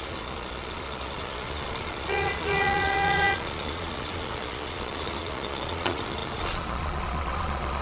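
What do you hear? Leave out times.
Truck sounds: a steady diesel-like engine rumble with a rapidly repeating reversing beep.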